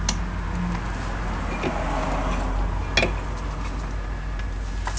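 Light clicks of metal engine parts being fitted by hand onto a Tomos A35 moped engine case, with sharper clicks about a third of a second in and about three seconds in, over a steady low hum.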